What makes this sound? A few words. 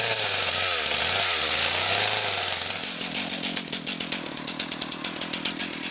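chainsaw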